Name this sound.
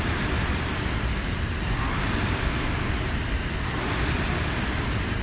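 rowing machine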